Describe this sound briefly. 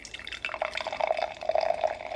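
Cola soda poured from a can into a wine glass, splashing and fizzing as the glass fills under a head of foam.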